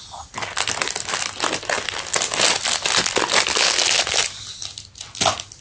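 Packaging crinkling and rustling as it is handled: a dense run of crackling for about four seconds, then one short crackle near the end.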